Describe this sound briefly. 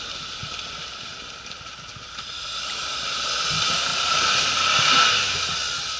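Suzuki Jimny driving through a slushy, water-filled rut in deep snow: a hissing noise of engine and tyres churning snow and slush.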